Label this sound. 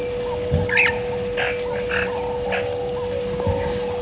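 animal calls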